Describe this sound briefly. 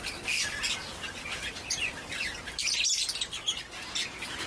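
Small aviary birds, budgerigars, lovebirds and finches, chirping and chattering in quick, repeated bursts.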